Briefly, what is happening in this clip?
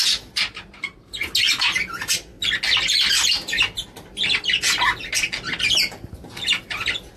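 Red-fronted kakariki (yellow-plumaged parakeet) giving short, harsh chattering calls in irregular bursts, some of them loud.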